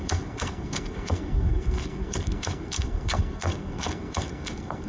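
Stone pestle pounding chillies, shallots and tomatoes in a stone mortar: a steady run of sharp knocks, about three a second, as stone strikes stone through the mash.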